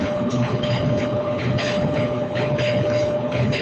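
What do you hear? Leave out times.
Corrugated board sheet stacker running.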